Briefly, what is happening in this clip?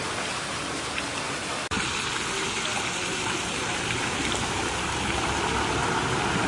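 Steady rushing and splashing of a small outdoor fountain's water jets falling into a tiled pool.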